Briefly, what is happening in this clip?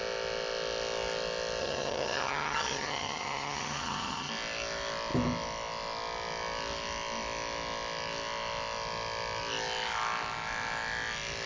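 Electric dog-grooming clippers running with a steady motor hum while trimming a Shih Tzu puppy's coat. A few short clicks and knocks break in, about four in all.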